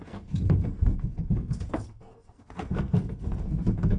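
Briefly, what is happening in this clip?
A dog running on stairs: quick patters of paw thuds and claw clicks on the steps.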